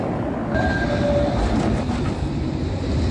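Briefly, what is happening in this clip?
Metre-gauge street trams passing close by.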